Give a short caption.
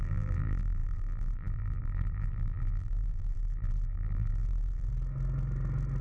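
Honda Foreman ATV engine running under way, picked up close by a camera on the front rack.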